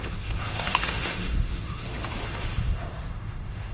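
Wind rumbling on the microphone, with scattered rustles and clicks from dense lakeside weeds being trampled as an angler plays a hooked fish on a rod.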